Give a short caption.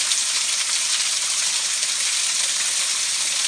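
Steady, even hiss of running water, mostly high-pitched with little low rumble.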